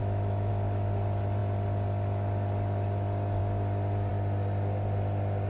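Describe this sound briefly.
Steady electrical hum of an aquarium's internal power filter pump.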